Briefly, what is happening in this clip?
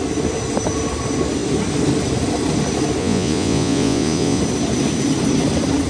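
Passenger train running on the rails.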